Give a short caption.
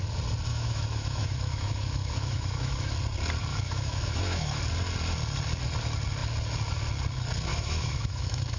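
Dirt bike engine running as it rides a trail, its pitch rising and falling with the throttle, over steady wind noise.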